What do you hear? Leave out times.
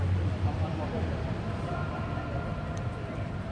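Indoor velodrome hall ambience.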